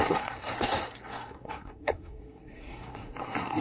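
Plastic rustling and handling noise as a zip bag of plastic fraction tiles is taken out of a plastic storage bin. Two sharp clicks stand out, the louder a little under a second in and another about two seconds in.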